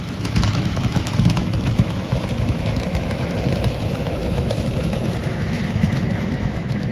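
N scale model freight train rolling past with a steady low rumble. Its wheels click rapidly over the rail joints and a diamond crossing, most densely in the first couple of seconds.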